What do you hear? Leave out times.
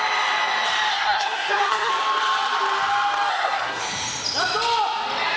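Basketball game sounds in a large gym: a basketball bouncing on the hardwood floor amid players' voices, echoing in the hall.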